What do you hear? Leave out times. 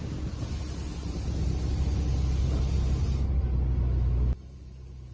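A moving bus's engine and road noise heard from inside the bus.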